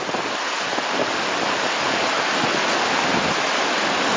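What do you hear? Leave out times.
River water rushing steadily over a low weir.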